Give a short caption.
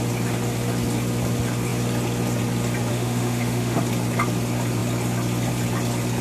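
Steady running of aquarium pumps and circulating water: a constant rush of water over a low, even hum, with a few faint clicks.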